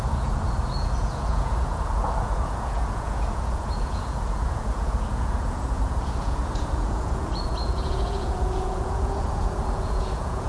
Rain, trains, clangy bells, autumn robin, ravens, stream from the Schöneberger Südgelände nature reserve, Berlin, Germany - Train thumps and crackles
Early morning just after sunrise. A cold and clear Sunday, slightly frosty. The atmosphere is still, the rain has stopped, wildlife is silent, the city very distant. Every two or three minutes the quiet is punctuated by powerful train moving fast. Some seem to leave a trail of harsh sharp crackling in their wake. I've not heard this sound before and don't know what it is - maybe electrical sparks on icy cables.